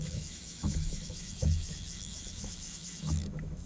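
Fishing reel whirring for about three seconds, starting and stopping abruptly, as a hooked fish is played from a small inflatable boat. Soft low knocks underneath.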